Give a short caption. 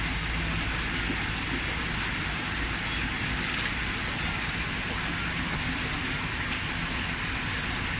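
Steady background hiss with a low droning hum under it.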